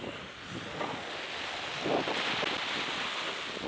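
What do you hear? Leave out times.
Wind buffeting the microphone of a camera on a windsurf rig, with water rushing and splashing as the board sails through whitewater surf.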